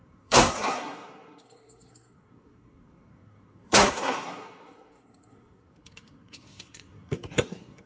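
Two pistol shots from a Springfield Armory XD in .40 S&W, about three and a half seconds apart, each echoing off the walls of an indoor range booth. A few light clicks and knocks of handling follow near the end.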